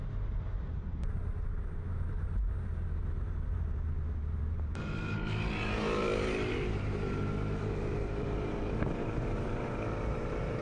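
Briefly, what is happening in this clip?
Car engine and tyre noise heard from inside the cabin while driving, a steady low hum.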